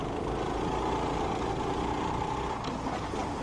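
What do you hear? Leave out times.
Go-kart's small engine running hard, heard close up from on board, its pitch rising and falling with the throttle through the turns and dipping briefly a few times when the driver lifts off.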